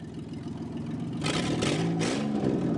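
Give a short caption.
A side-by-side UTV and a minivan running, their engines steady and loud.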